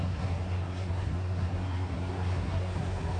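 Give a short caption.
NRE 3GS21B genset locomotive's diesel generator sets running as it leads a freight train slowly past, a steady low drone.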